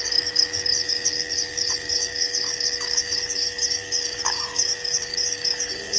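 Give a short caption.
Night chorus of frogs and insects: a dense, fast, high-pitched trilling over a steady high whine.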